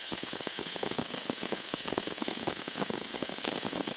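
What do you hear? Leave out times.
Angle grinder with a white disc running against a knife's wooden handle and brass ferrule, giving a loud, hissing, fast rattling scrape.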